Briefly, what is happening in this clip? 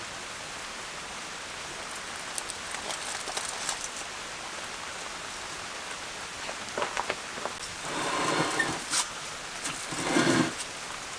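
Wood fire crackling in a brick oven: a steady hiss with scattered sharp pops.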